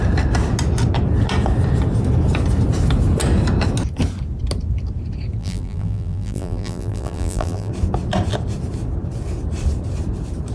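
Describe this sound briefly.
Scattered clicks, taps and rubbing of hands working fuel line fittings and hose clamps on a tractor engine, with a few louder knocks now and then.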